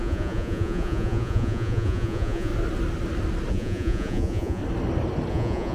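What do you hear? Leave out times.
Street traffic with heavy vehicles.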